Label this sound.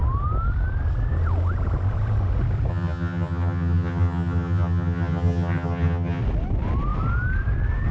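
siren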